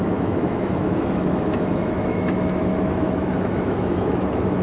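Car engine and tyre noise heard from inside the cabin while driving, a steady low rumble with a faint even hum.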